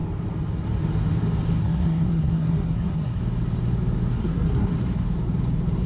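Toyota MR2 Turbo's turbocharged four-cylinder engine pulling under throttle at about 65 mph, heard from inside the cabin as a steady engine drone with turbo sounds, mixed with road noise.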